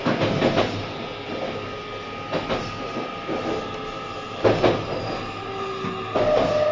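JR Kyushu 817 series electric train running, heard from inside its cab: wheels clack over the rails in irregular clicks, the loudest pair about four and a half seconds in, over a steady whine. A higher tone joins near the end.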